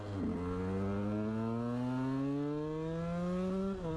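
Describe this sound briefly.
KTM EXC 125 two-stroke single-cylinder engine pulling away from a stop and accelerating hard, its pitch climbing in each gear and dropping at five upshifts.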